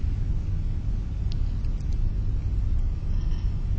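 Steady low rumble with no speech, broken by a few faint clicks.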